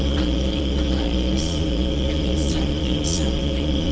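Steady electrical mains hum with a thin high whine above it, unbroken throughout, and three brief high hisses in the second half.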